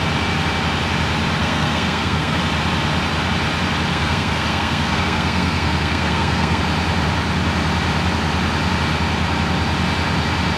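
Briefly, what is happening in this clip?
Heavy vehicle engines running steadily: a constant low hum under a steady rushing noise, with no change.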